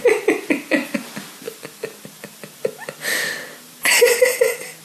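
Siberian husky vocalizing in annoyance: a quick run of short yips and grumbles, about five a second, each dropping in pitch and fading out. A breathy puff follows, then a loud burst of three or four more calls about three and a half seconds in.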